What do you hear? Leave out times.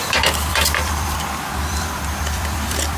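Sharp clicks and taps of thin aluminium drink cans being handled, as raw beef is pushed by hand into a cut-open can and cans are set down on a metal tray.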